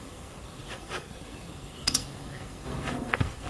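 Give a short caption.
Sparse, irregular key taps and clicks on a MacBook Pro laptop, coming a few at a time with short pauses between, over faint room hiss.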